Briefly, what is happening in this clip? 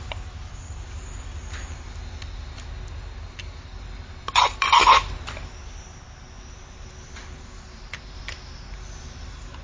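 Wooden pestle pounding lemongrass and chili paste in a wooden mortar.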